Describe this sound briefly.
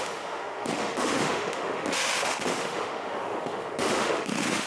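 Consumer firework cake barrage firing a rapid, dense run of shots and bursts, one after another with barely a gap.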